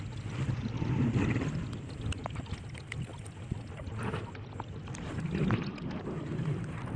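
Light plastic clicks and taps as a motorcycle's handlebar horn-switch housing is fitted back together by hand, over a steady low rumble of wind on the microphone.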